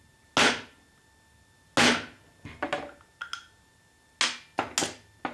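Mallet blows on a Porsche 911 steering rack housing during disassembly: two hard, sharp strikes about a second apart, then a string of lighter knocks and metallic clinks.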